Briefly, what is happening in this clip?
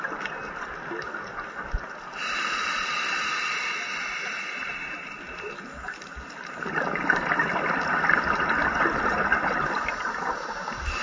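Underwater breathing of a scuba diver.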